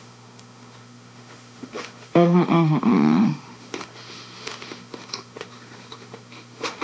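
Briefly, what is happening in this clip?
Close-up chewing of a mouthful of fried, breaded catfish: a steady run of small wet crunches and mouth clicks.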